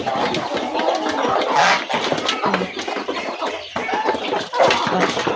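Mixed flock of chickens, ducks and geese feeding from metal basins of rice: many short pecking and dabbling clicks with scattered clucking calls. A louder sound about two seconds in, and another near five seconds.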